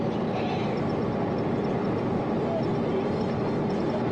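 A 2012 Gillig BRT bus's Cummins ISL 280 inline-six diesel engine and its Allison B400R automatic transmission running steadily under way, mixed with steady road and tyre noise, heard from inside the passenger cabin.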